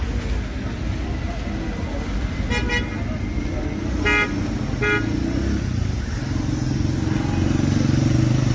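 Street traffic: a steady low rumble of vehicle engines, with three short car-horn toots about two and a half seconds in, the last two close together. A vehicle engine grows louder in the last few seconds.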